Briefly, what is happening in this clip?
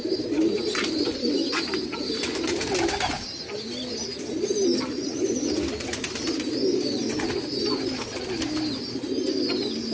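A flock of domestic fancy pigeons cooing together, many overlapping low warbling coos without a break, with scattered short clicks among them.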